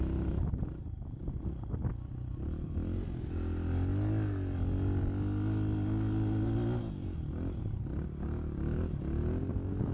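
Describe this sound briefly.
Honda CRF100F's small air-cooled four-stroke single-cylinder engine revving up and down as the dirt bike is ridden over sand, picked up close from the bike's onboard camera.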